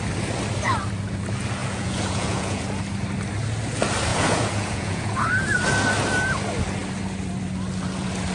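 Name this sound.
wind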